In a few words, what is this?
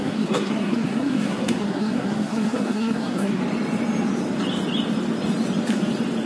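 background noise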